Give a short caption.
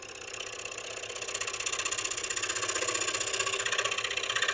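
Scroll saw running with its blade cutting through a small wooden board along a dovetail line, turning in an enlarged cut to come straight across for a crisp corner.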